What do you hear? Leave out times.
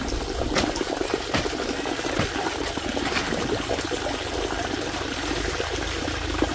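Steady trickling water.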